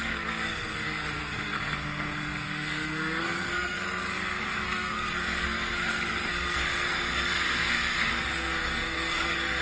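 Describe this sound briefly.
Snowmobile engine running under way over a steady hiss.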